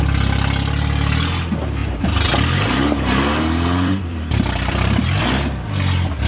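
Lifted pickup truck's engine revving up and down in low gear as it crawls over rocks, loud because it runs on an open header with its exhaust torn off. A sharp knock about four seconds in.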